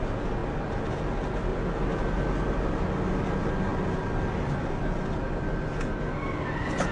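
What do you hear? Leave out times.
Truck engine and road noise heard from inside the cab while driving, a steady low hum.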